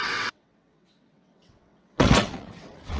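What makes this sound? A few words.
leaf blower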